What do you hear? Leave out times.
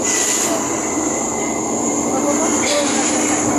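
Inside a moving road vehicle: steady engine and road rumble with a rattling body, a thin high whine and a few brief clatters from bumps.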